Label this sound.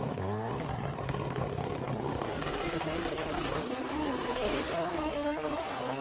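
drag car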